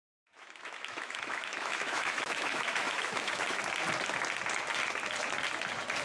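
Audience applauding: a crowd's clapping that starts suddenly about half a second in and quickly builds to a steady, loud patter.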